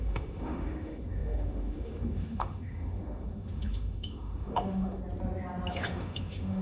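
Cooking oil ladled from a plastic tub into an empty aluminium kadai, trickling and dripping, with several sharp clicks of the steel ladle against the tub and pan. It is faint throughout.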